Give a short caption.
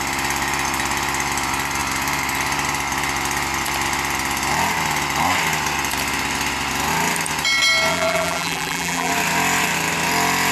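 Small two-stroke engine of a Steel Power two-wheeled grass trimmer running steadily just after starting.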